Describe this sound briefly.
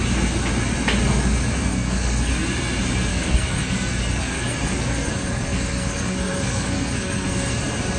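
Clausing Metosa C1340S gap-bed lathe running at 175 rpm.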